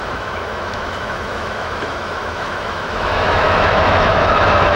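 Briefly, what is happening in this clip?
A train running at a steady moderate level.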